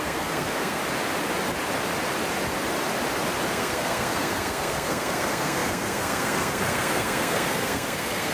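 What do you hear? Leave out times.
Ocean surf breaking and washing ashore: a steady rush of waves that swells and eases slowly.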